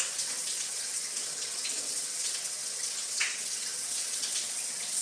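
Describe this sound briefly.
Water from a shower spraying and splashing onto a bathroom floor, a steady hiss.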